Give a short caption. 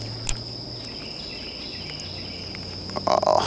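Insects buzzing steadily in the background at one high pitch.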